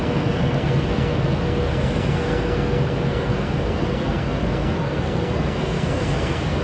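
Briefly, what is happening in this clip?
A train running steadily: a continuous hum with a held tone over it.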